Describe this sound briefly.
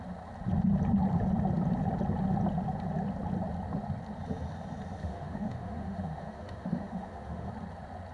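Scuba diver's regulator breathing heard underwater.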